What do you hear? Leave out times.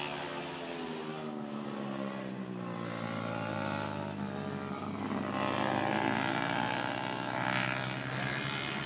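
Motorcycle engines passing one after another through a hairpin bend, their engine notes falling and rising again as the riders slow for the corner and accelerate out of it.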